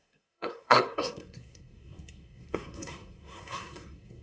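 Chef's knife cutting raw chicken thigh fillet into chunks on a wooden cutting board, the blade knocking on the board with each cut. There are a few sharp knocks about a second in, then softer slicing strokes with further knocks.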